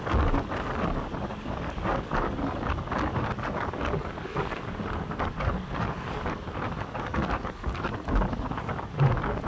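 Wind rushing in through an open window of a moving vehicle and buffeting the microphone in uneven gusts, over the vehicle's road noise.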